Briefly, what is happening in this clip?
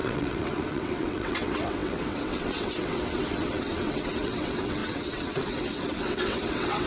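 Uthapam frying on a hot iron griddle, sizzling in stretches, with repeated sharp clinks and scrapes of a metal spatula on the pan.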